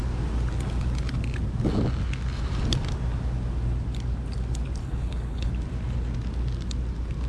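A steady low rumble, with light crinkling and clicking from a paper burger wrapper being handled.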